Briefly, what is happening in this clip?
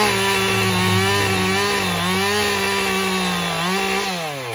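Two-stroke chainsaw carving into a wooden log, its engine pitch rising and falling continuously as the throttle is worked and the chain bites and bogs in the wood.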